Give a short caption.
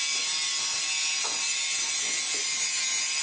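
Stick arc welding on a steel gate: the arc gives a steady, high hiss.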